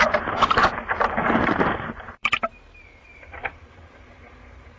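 Loud scratchy rustling and clicking from barred owls shifting on the wood shavings of their nest box, picked up close by the nest camera's microphone. It breaks off sharply about halfway, a few last clicks follow, and then there is only a low steady hiss.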